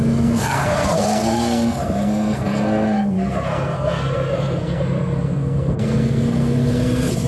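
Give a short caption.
Drift cars on a circuit.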